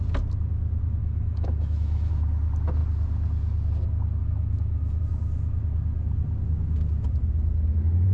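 Car engine droning with road noise, heard from inside the cabin while driving at speed, with a few short light knocks. About eight seconds in, the engine note rises as the car speeds up.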